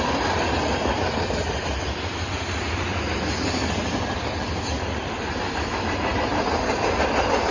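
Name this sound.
freight train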